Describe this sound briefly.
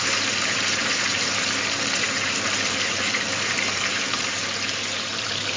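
Halved chicken frying in hot oil in a frying pan: a steady sizzle with fine crackling.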